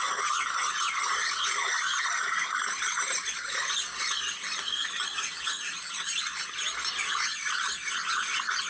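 Coarse side of a precision-ground flat stone rubbed back and forth over a cast-iron milling machine table, making a continuous scratchy scrape that swells and fades with each stroke. The stone is knocking down burrs and high spots on the table surface rather than removing material.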